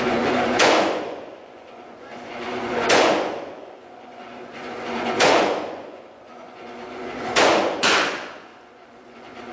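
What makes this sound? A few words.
rifle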